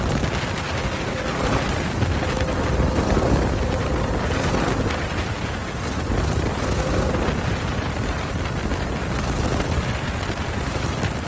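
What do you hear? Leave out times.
Coleman minibike's small single-cylinder engine running steadily at riding speed, with wind rushing over the microphone.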